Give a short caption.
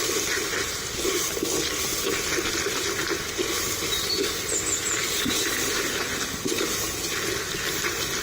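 Sliced onions and green chilies sizzling as they fry in a clay pot, with irregular knocks and scrapes of a wooden spatula stirring against the pot.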